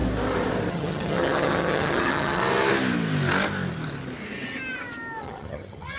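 A swelling whoosh with gliding tones that rise and then fall away. Near the end an infant starts to cry in short wailing arcs.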